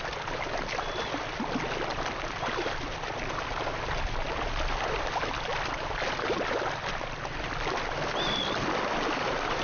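Lagoon water splashing and trickling steadily, with a few short, high bird calls from the flock over the top, the clearest about eight and a half seconds in.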